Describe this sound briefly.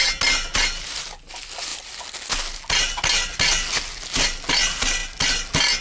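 A heavy pestle pounding peanuts in a plastic bag on a wooden chopping block, crushing them.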